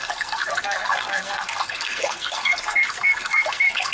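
Pool water splashing and trickling close by as a swimmer strokes toward the microphone, with children's voices in the background.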